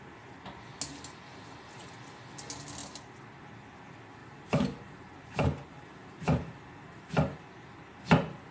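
Knife slicing ginger on a thick round wooden chopping block: about halfway in, six firm knocks of the blade striking the wood, about one a second, after a few faint light clicks.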